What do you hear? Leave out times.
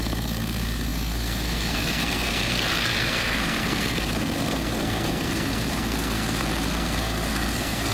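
Mil Mi-17 helicopter running on the ground, its twin turboshaft engines and rotor making a steady low beat under a turbine rush.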